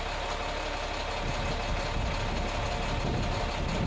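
Tour bus engine idling with a steady hum. From about one and a half seconds in, irregular low thumps and rumbles come over it.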